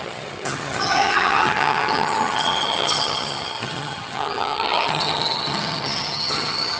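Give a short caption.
Basketball game on an indoor court: the ball bouncing on the floor, sneakers squeaking in short high chirps, and players calling out, echoing in the large hall.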